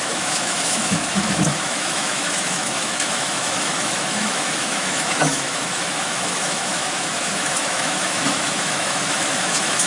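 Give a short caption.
Heavy wind-driven rain pouring down as a steady hiss, with a few sharp knocks and clatters.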